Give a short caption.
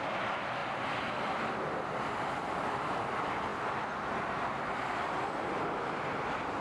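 Steady traffic noise of heavy lorries and cars passing on a dual carriageway.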